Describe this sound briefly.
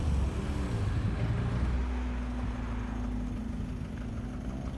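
An old Mk2 ambulance's engine running as it drives along the road.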